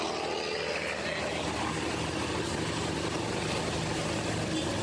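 Engine of a small passenger vehicle running steadily while driving, heard from inside its open-sided cab as a constant low drone with road and wind noise.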